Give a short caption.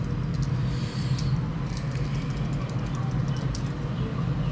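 Steady low rumble and hum with a faint steady tone, and scattered light ticks and small clicks throughout.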